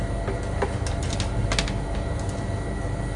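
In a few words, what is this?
multimeter probe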